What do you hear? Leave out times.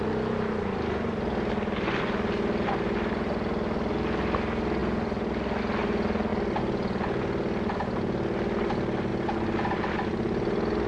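PBY Catalina flying boat alighting on the sea.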